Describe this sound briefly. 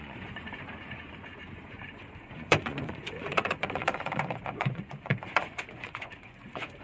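Small wooden fishing boat with a line being hauled in by hand over the gunwale, under steady water noise.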